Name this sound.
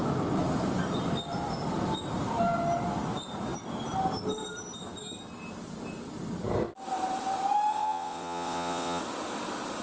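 steam locomotive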